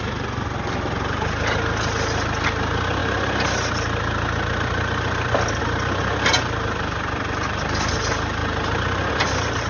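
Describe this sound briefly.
Tractor engine running steadily, driving a Pequea HR5 rotary rake's tine rotor through its PTO shaft, with a few light clicks.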